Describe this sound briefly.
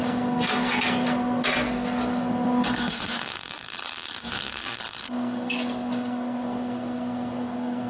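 Metal fabrication with a MIG welder: several short bursts of welding crackle, each starting and stopping sharply.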